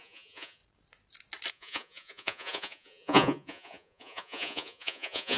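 Foil wrapper of a Weiß Schwarz trading-card booster pack crinkling and tearing as it is opened, in two stretches of short crackly rustles with one louder tear between them.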